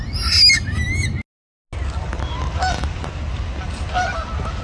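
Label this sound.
goose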